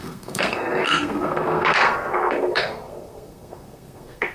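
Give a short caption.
A glass marble rolling down a wooden marble run: a steady rolling rumble on wood, broken by clicks and knocks as it drops and turns.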